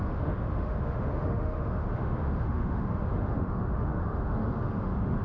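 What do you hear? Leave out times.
Steady wind rush and road noise on a GoPro action camera's microphone while riding at speed.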